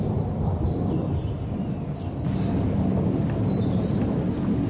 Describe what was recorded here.
morgens im frühjahr 2007, starfighter übungsflug über dem tal, viel wind, im hintergrund arbeitsgeräusche aus wald und ferne kindergruppe, soundmap nrw: social ambiences/ listen to the people - in & outdoor nearfield recordings